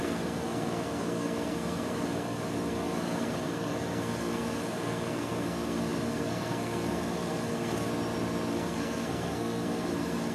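Steady machine hum made of several held tones, unchanging throughout, with a few faint clicks near the end.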